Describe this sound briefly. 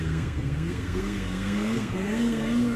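Snowmobile's two-stroke engine running under load, revving up and down over and over as the throttle is worked.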